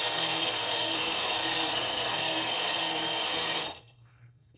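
Traxxas TRX-4 RC truck's electric motor and drivetrain whirring steadily, its wheels and drive shafts spinning freely with no load, until it cuts off abruptly about four seconds in.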